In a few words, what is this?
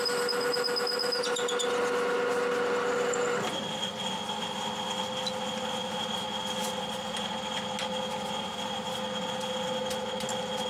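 lathe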